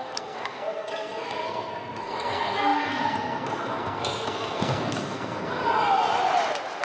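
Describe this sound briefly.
A handball bouncing repeatedly on a wooden sports-hall floor amid voices calling out across the hall.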